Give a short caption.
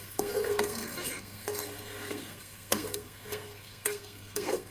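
A ladle stirring and scraping in a pan of sweet-and-sour sauce.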